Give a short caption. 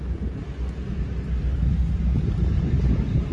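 Low, uneven rumble of air buffeting the microphone, with no clear tones or clicks.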